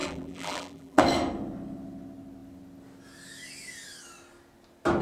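Steel parts being handled: a hard metal clang about a second in that rings on and fades over a couple of seconds, with a shorter knock at the start and another near the end.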